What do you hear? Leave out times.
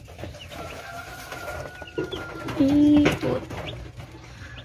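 A box of day-old broiler chicks peeping: many short, high cheeps overlapping all the time.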